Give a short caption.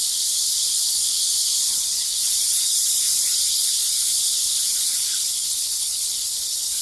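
Steady, high-pitched drone of an insect chorus in tropical forest.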